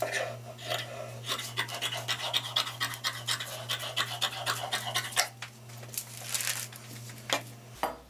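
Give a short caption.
Scissors cutting through fabric and paper pattern pieces.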